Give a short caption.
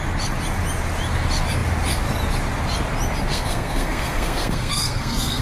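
A flock of rainbow lorikeets calling while feeding, many short, high, overlapping calls over a steady background hiss.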